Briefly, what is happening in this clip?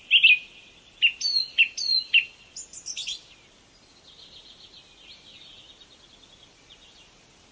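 A songbird singing in varied phrases: runs of quick, high chirps, some in rapid trills, mixed with short whistled notes, with brief pauses between phrases.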